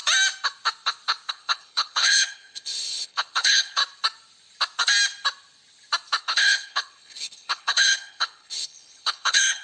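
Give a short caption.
Hen cackling.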